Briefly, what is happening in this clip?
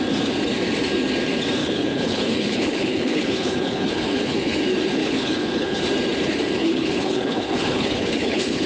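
Amtrak Auto Train's enclosed auto-carrier railcars rolling past close by, a loud, steady rumble of steel wheels on rail with faint repeated clicking over rail joints. A thin, steady high whine runs beneath it throughout.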